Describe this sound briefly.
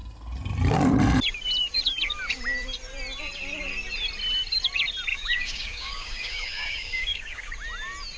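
Leopard growling.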